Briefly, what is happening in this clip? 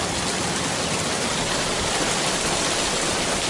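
Steady rain, a dense even hiss.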